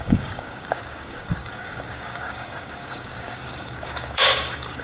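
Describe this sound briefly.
Roosting bats chittering in a rapid run of high-pitched squeaks.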